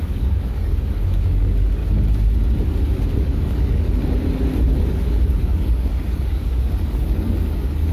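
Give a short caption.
Car driving on a wet road in rain, heard from inside the cabin: a steady low rumble of engine and tyres, its pitch shifting a little now and then, over a fainter hiss of rain.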